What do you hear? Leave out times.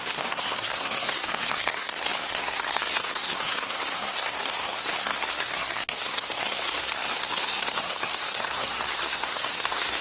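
Heavy monsoon rain pouring down steadily, splashing on a flat, water-covered rooftop.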